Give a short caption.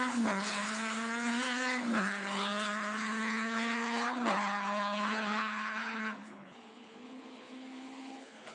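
Small hatchback race cars, among them a Zastava Yugo, accelerating hard uphill one after another, engines revving high with short dips in pitch at each upshift.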